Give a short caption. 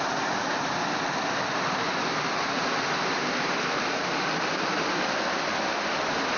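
Waterfall pouring down, a steady rush of falling water that keeps the same level throughout.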